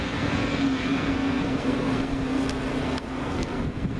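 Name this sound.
bus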